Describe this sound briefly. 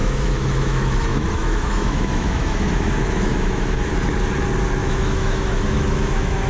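Engine and road noise heard inside the cabin of a naturally aspirated car at highway speed, with a steady drone whose pitch shifts a couple of times.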